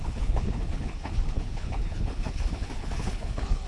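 Pakistan Express passenger train running along the track, heard from aboard: a steady low rumble with repeated clicks of the wheels over the rail joints. A brief pitched tone sounds near the end.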